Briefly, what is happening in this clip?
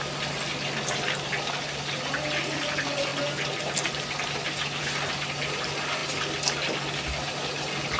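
Chicken pakoras deep-frying in hot oil in a pot: a steady sizzling hiss with many scattered crackles, over a low steady hum.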